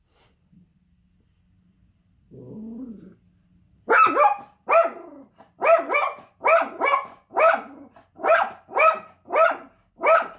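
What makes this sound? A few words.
dog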